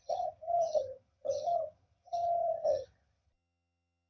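A dove cooing: four coos in a row over about three seconds, the last one the longest, dropping in pitch at its end.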